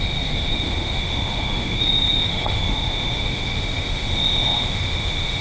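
Insects trilling steadily and faintly, swelling a little about every two and a half seconds, over a low rumble, with one small click about two seconds in.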